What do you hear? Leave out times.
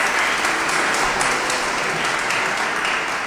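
Audience applauding, dense and steady.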